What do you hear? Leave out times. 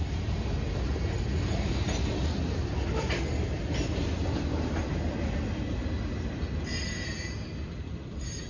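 Freight cars rolling past close by: a steady heavy rumble of wheels on rail.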